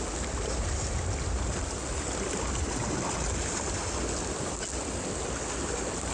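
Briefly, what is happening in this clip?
Wind buffeting the microphone over the wash of surf against the rocks, with a few short sharp clicks.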